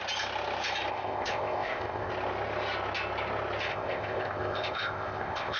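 Massey Ferguson tractor's diesel engine idling steadily, with irregular sharp ticks over it.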